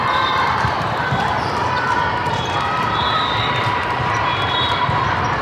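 Busy multi-court volleyball hall: a steady din of many voices echoing in a large room, with balls thudding on the floor and short high squeaks, likely sneakers, scattered through it.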